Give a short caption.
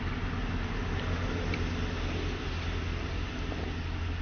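A steady low hum over faint outdoor background noise, unchanging throughout.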